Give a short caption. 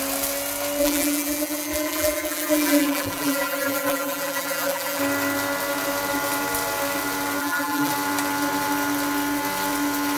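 Lloytron electric blade coffee grinder running with its lid held down, grinding a tablespoon of whole coffee beans: a steady high motor whine over whirring hiss.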